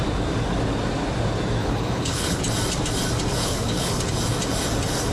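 Steady flight-deck noise of a Boeing 737NG descending on approach: an even rush of airflow over a low hum. From about two seconds in until near the end, a run of faint crackling rides on top of the hiss.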